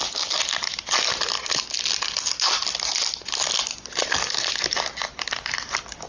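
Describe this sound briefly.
Foil wrapper of a Pokémon EX Emerald booster pack crinkling and tearing as it is pulled open by hand.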